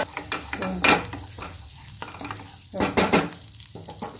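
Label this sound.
sizzling butter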